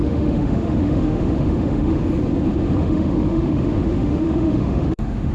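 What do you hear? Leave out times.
Steady road and engine noise of a campervan travelling at motorway speed, heard from inside the vehicle.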